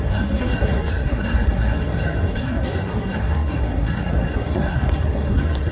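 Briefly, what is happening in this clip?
Alco RS1 switcher's turbocharged six-cylinder diesel engine running as the locomotive pulls a string of freight cars past.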